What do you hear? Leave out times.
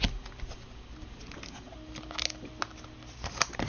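Clear plastic trading-card pack wrappers being torn open and crinkled by hand, a quiet irregular crackling with sharp little clicks throughout.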